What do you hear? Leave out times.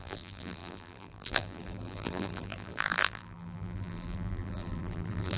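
Clinks, rattles and rubbing from handling the camera and small hard objects, like keys jangling.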